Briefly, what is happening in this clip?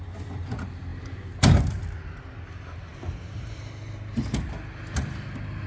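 Hollow concrete blocks being picked up and set down against each other while they are loaded onto a truck bed.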